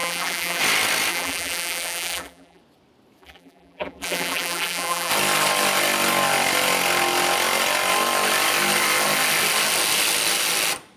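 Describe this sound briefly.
Cordless electric ratchet spinning out 10 mm bolts.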